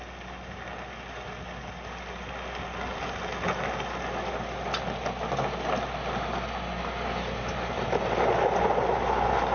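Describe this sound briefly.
Volvo L70F wheel loader's diesel engine running as the machine drives across the dock with its bucket lowered, scraping dredged material off the pavement.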